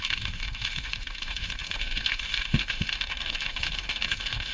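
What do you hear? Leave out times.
Underwater ambience.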